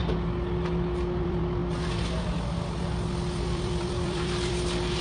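Steady machine hum of an auto body shop, with a long even hiss starting about two seconds in and running on, and a few light clicks near the start.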